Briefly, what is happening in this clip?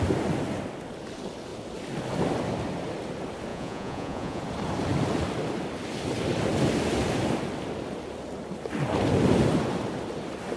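Small sea waves breaking and washing onto the shore.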